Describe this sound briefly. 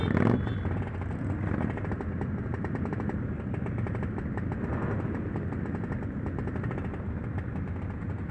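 Motorcycle engine running steadily under way, with constant road noise.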